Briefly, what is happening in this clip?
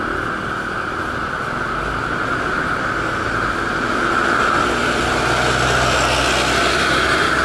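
Motorcycle riding in traffic, heard from a camera mounted on the bike.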